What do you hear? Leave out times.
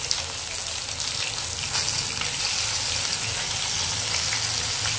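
Rice-flour-and-besan-coated Bombay duck (bombil) fish frying in hot oil in a pan: a steady, dense sizzle with many small crackling pops.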